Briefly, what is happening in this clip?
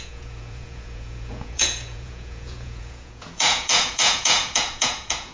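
Hand tools working the metal fittings of a 1951 Vincent Rapide's front end: scattered sharp clicks and clinks.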